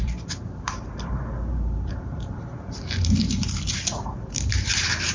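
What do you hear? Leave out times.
Crisp dollar-bill paper crinkling and rustling in irregular little crackles as fingers fold and press creases into a small origami dog.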